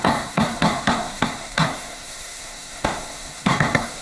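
Chalk writing on a chalkboard: a quick run of sharp taps and short scratches as letters are written, a pause of about a second, then a few more taps near the end.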